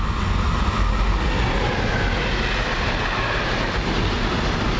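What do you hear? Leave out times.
Freight train wagons rolling past at speed close by, a steady loud noise of steel wheels running on the rails.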